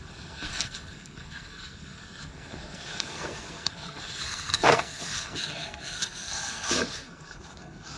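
Steady wind noise on the microphone and water lapping around a small boat on open sea, broken by a few sharp clicks and knocks. The loudest knock comes about four and a half seconds in, and another just after seven.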